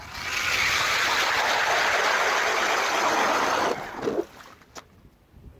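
StrikeMaster Lithium 40-volt battery-powered ice auger drilling through about 10 inches of lake ice: a steady noisy grinding for about four seconds, then it stops. A short knock follows soon after.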